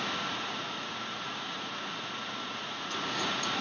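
Low steady hiss of room tone, with a few faint light ticks near the end as a thick trading card is handled and set down on a table.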